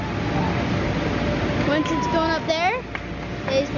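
Steady rumble of the inflatable bounce house's air blowers, with children's high voices calling and squealing over it, most clearly about two to three seconds in.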